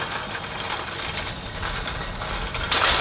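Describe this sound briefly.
Metal shopping cart rolling over parking-lot asphalt, its wheels rattling steadily.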